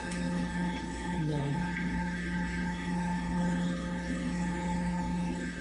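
Clarisonic Mia 2 with a foundation brush head running against the skin, a steady electric buzz with a few thin steady overtones, as it blends in foundation.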